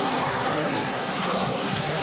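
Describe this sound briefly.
Super late model stock cars racing, their V8 engines running hard.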